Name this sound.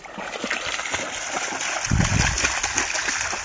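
water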